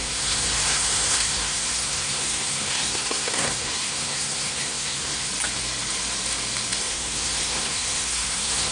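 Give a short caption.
Chuck roast browning in a pan on medium-high heat, sizzling steadily.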